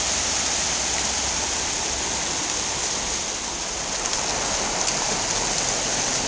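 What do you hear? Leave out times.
Shallow river running steadily over stones.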